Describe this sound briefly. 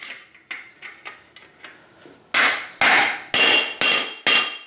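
Ball-peen hammer striking a strip of sheet metal over the edge of a metal block, bending it into a flange.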